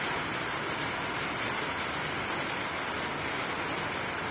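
Steady rain falling on a tin shed roof: an even, continuous hiss.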